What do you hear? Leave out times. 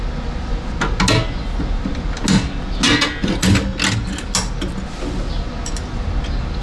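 Metallic clicks and clanks from a car's drum brake assembly as brake spring pliers are worked on the shoe return springs.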